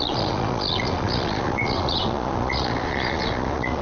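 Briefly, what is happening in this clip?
Blue jay calling: long runs of short, rapid, high chirps mixed with clipped lower notes, over steady background noise.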